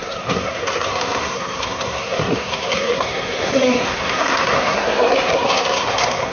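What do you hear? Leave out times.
Battery-powered toy train running on plastic track: its small electric motor and gears whir steadily, with scattered sharp clicks from the wheels and track.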